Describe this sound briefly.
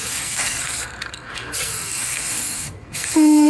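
Aerosol spray-paint can hissing in several bursts, with short breaks, as paint is sprayed onto a garage door.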